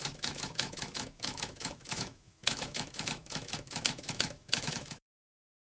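Typewriter keys being struck in a rapid run of clacks, with a brief pause about halfway and one sharper strike as it resumes; the typing cuts off suddenly about five seconds in.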